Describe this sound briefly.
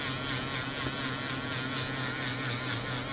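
Mant D1 battery-powered grinding pen whining steadily as it grinds away old spot welds on an iPhone battery flex.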